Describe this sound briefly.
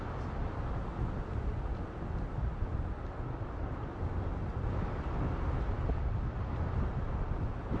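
Wind blowing across the microphone: a steady, low rumbling rush that swells and eases a little.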